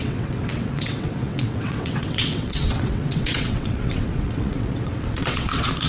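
Langoustine shell cracking and crackling as it is peeled apart by hand: irregular sharp clicks and snaps, with a quick cluster near the end. The shell is very hard.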